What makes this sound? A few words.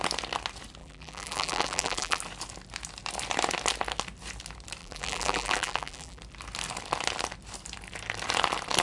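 slime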